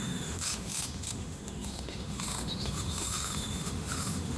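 People chewing and biting into food close to the microphone, with short crisp crunches and clicks, a cluster of them about half a second in.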